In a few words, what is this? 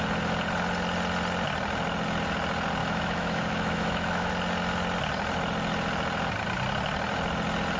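tractor engine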